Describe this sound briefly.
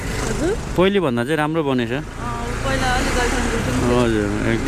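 A motorcycle running along a city street, a steady low rumble with passing traffic, under a voice that talks on and off.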